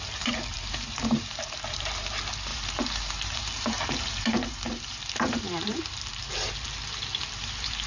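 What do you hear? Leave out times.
Butter sizzling in a frying pan with garlic, onion and lemongrass browning in it, stirred with a wooden spoon that scrapes and knocks against the pan now and then.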